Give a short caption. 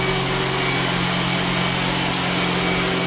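iRobot Roomba s9 robot vacuum running.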